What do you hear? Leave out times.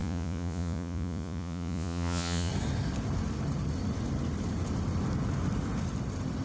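Daihatsu Ayla's 1.0-litre three-cylinder engine and tyre noise heard inside the car's cabin while driving, the engine pitch rising and falling with speed.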